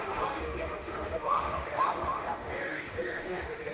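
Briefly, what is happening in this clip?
Indistinct voices talking in the background throughout, with no clear words. A low rumble comes and goes beneath them.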